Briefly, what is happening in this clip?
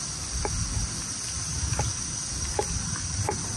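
Knife chopping tomatoes on a wooden cutting board.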